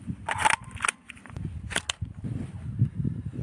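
Sharp clicks and knocks from a 3D-printed airsoft underbarrel grenade launcher being handled and readied with a Kick shell grenade, with wind rumbling on the microphone.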